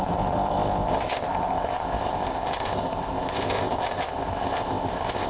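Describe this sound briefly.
Wind rushing over the microphone of a camera on a moving road bike: a loud, steady noise, with frequent short knocks as the road jolts the camera.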